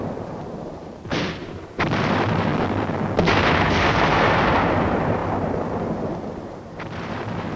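Heavy 4.2-inch mortar fire: a short bang about one and a half seconds in, then two heavy booms at about two and three and a half seconds. Each boom trails off in a long rumble that fades over several seconds, and a smaller one comes near the end.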